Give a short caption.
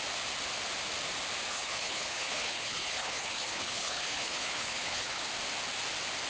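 Flood-swollen waterfall in full spate: a loud, steady rush of churning whitewater pouring over the falls and a dam.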